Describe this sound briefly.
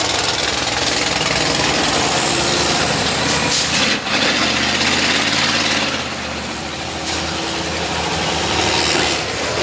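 Several school bus engines revving up and down hard as the buses ram one another.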